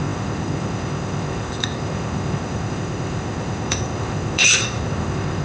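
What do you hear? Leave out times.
Steady low hum with two faint clicks.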